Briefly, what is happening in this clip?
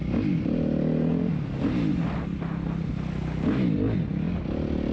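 Suzuki RM-Z250 dirt bike's four-stroke single-cylinder engine being ridden, its pitch rising and falling again and again as the throttle is opened and closed.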